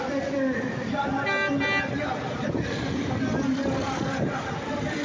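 Busy road traffic with vehicle horns honking: two short honks close together about a second in, over a continuous rumble of engines and voices.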